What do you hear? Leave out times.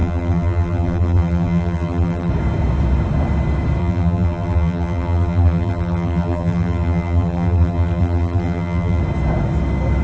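Cabin noise of a Pilatus PC-24 business jet taxiing after landing. Its Williams FJ44 turbofans run at low power, giving a steady hum and a faint whine over a heavy low rumble.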